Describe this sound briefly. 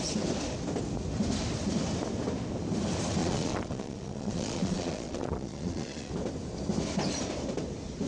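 Autorack freight cars rolling past close by: a steady, loud rumble of steel wheels on rail with a regular clickety-clack as the wheel sets pass.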